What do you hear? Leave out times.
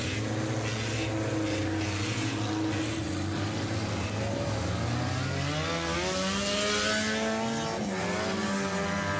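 Several demolition derby cars' engines revving hard as they drive and spin on a dirt track.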